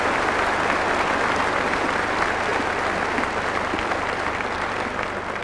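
A large seated audience applauding, the clapping steady at first and then slowly dying away near the end.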